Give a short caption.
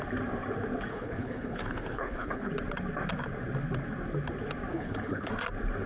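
Underwater sound of scuba divers breathing through their regulators, with exhaled bubbles gurgling past the camera.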